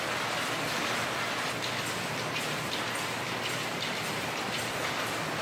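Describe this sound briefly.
Silk reeling machinery running with a steady rattling clatter.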